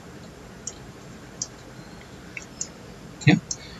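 A few faint, isolated computer mouse clicks in near silence.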